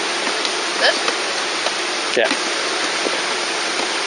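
A mass of Buckfast honeybees from an opened package colony buzzing steadily, with a few faint clicks from handling the hive and package.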